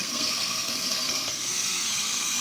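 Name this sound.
water tap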